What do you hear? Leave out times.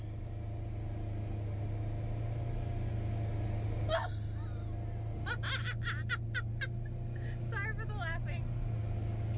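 An off-road vehicle's engine running with a steady low rumble, cutting in just after a moment of silence, with people's voices calling out at times over it.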